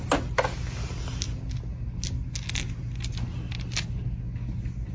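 Steel hex bolts clinking against each other: two sharp clinks near the start, then lighter scattered clinks about every half second, over a low steady hum.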